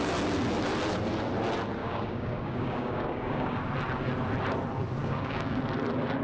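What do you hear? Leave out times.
Engine noise from F-15 Eagle fighter jets manoeuvring overhead, loud and wavering in pitch as they pass.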